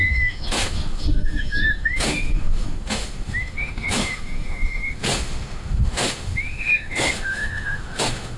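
A sharpened blade chopping and swishing through brush in steady strokes, about one a second, while a man whistles a tune.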